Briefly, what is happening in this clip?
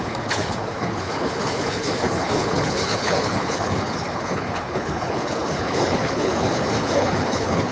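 Two coupled Class 442 electric multiple units passing at close range, their wheels clattering over points and rail joints.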